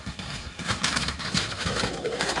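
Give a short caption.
Motorized Lego train running along plastic Lego track, its motor rumble and the rapid clicking of its wheels over the track joints growing louder as it approaches.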